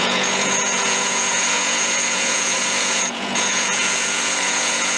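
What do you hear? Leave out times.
Bench grinder running while metal is ground against its wheel: a loud, steady whine and rasp that changes pitch a few times and drops briefly where the work comes off the wheel.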